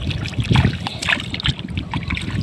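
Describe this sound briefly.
Hands splashing and sloshing in shallow muddy water, in irregular splashes.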